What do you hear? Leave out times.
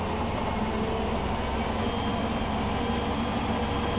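Fendt 828 Vario tractor's six-cylinder diesel running under load, heard from inside the cab.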